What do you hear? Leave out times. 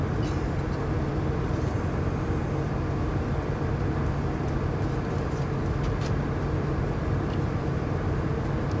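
Steady roar of jet engines and rushing air heard inside an airliner's cabin, with a low hum underneath.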